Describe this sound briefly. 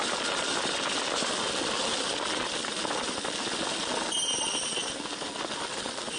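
Small clicks and scrapes of a screwdriver undoing the screws of a scooter's plastic air filter cover and of the cover being worked loose by hand. They come scattered and faint over a steady background hiss.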